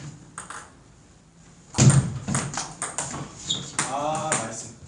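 Table tennis ball being struck and bouncing in a rally: sharp clicks of celluloid-type ball on rackets and table, starting suddenly about two seconds in after a quiet spell. A player's voice calls out briefly about four seconds in.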